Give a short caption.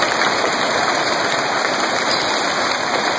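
Steady rain falling on rainforest foliage: an even hiss with many scattered drop ticks.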